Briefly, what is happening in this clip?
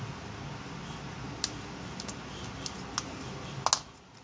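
Sharp plastic clicks, about a dozen, coming irregularly as the plastic housing of a Samsung Galaxy S Advance (GT-I9070) smartphone is pressed together by hand and its clips snap into place.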